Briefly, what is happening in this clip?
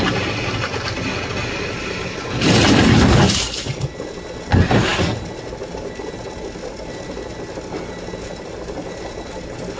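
Motorized toy trains whirring along plastic track with constant rattling and clicking.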